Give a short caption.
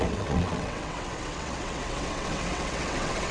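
Iveco side-loader recycling truck running, its engine raised to a steady drone while the automated arm lifts a wheelie bin and tips it into the hopper.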